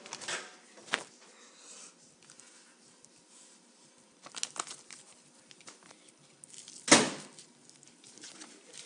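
Handling noise: a few scattered knocks and rustles against the phone, the loudest about six and a half seconds in, with quiet room tone between them.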